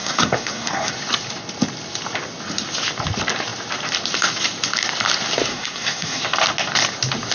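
Paper rustling and shuffling near desk microphones, with scattered small clicks and one sharper tap about halfway through.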